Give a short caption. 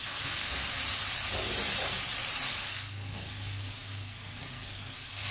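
Sliced onions and vegetables frying in hot oil in a nonstick pan, sizzling steadily while a spatula stirs and scrapes through them.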